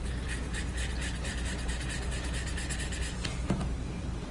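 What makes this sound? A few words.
paintbrush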